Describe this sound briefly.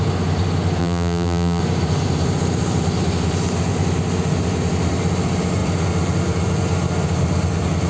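Truck's diesel engine running steadily under way, a loud, even low drone over road noise, heard from inside the cab.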